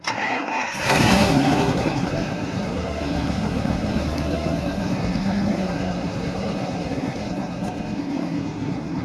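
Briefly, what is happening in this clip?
Truck engine running at a steady idle, with slight rises and falls in pitch.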